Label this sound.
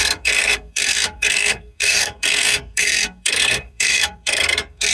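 leaf spring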